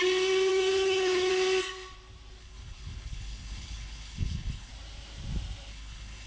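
Steam whistle of the 15-inch-gauge steam locomotive BVR 8 blowing a steady single-pitched blast. It breaks briefly and sounds again as a second blast that stops about one and a half seconds in, leaving only a low rumble.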